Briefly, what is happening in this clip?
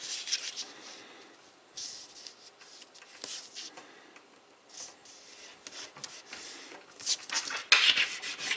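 Thick 100 gsm origami paper being folded and creased by hand: fingers and nails scraping along the folds and the sheet rustling and sliding on a tabletop, in bouts with quieter stretches between.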